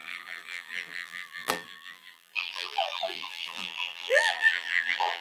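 Talking Tom plush toy repeating sounds in a high, sped-up, squeaky voice through its small speaker, with one sharp click about one and a half seconds in.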